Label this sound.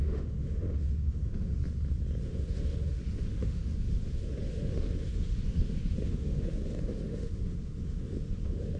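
cat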